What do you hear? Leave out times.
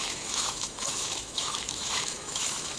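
Hands kneading and squeezing a raw minced-meat mixture with egg, onion and bread crumbs in a stainless steel pot: an irregular run of small crackles and squishes, with a few sharper clicks.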